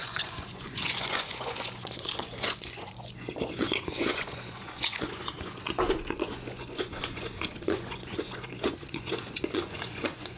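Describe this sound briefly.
Close, crisp crunching and chewing of extra crispy fried chicken and a fried chicken sandwich: breading crackling irregularly as two people bite and chew.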